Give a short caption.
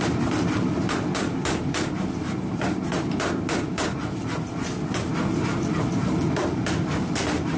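Mechanical power hammer forging a red-hot bar of old iron leaf: the ram strikes in quick, repeated blows over the steady drone of the machine.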